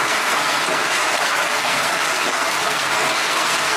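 Thick yogurt-and-poppy-seed eggplant curry boiling in a pan: a steady crackle of many small bubbles popping and sizzling.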